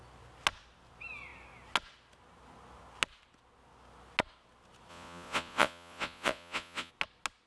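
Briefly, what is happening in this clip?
Small axe chopping into a green wooden stick held on a tree stump, shaping a flat, screwdriver-like end.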